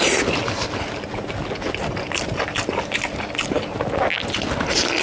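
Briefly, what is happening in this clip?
Close-up eating of braised beef ribs: bites and chewing in irregular bursts, with meat being pulled from the bone by gloved hands.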